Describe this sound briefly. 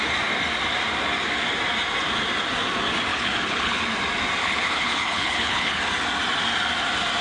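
A2 pacific steam locomotive 60532 Blue Peter and its train of carriages rolling slowly into a station. It grows steadily louder as it draws near and reaches the listener.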